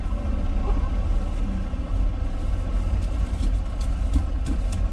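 Semi truck's diesel engine running steadily at low revs while the rig is backed and straightened, a low rumble heard from inside the cab.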